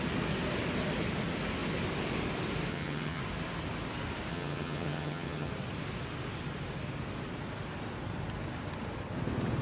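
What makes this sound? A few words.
ambience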